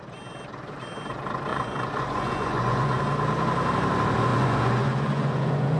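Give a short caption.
1962 AEC Mammoth Major lorry's diesel engine heard from inside the cab while driving, its note rising and falling several times as it accelerates and eases off, with a steady high whine alongside.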